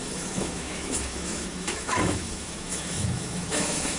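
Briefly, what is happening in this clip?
Clothes being loaded by hand into a top-load washing machine.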